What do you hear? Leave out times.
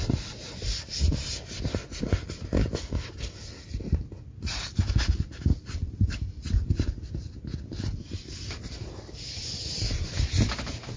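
A hand rubbing, pressing and squeezing the inflated vinyl skin of a PuffyPaws Gen 3 inflatable wolf: irregular rubbing with many small bumps and knocks as the taut vinyl is handled.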